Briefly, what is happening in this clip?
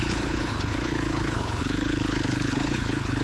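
Dirt bike engine running steadily under the rider, its pitch rising and falling as the throttle is worked.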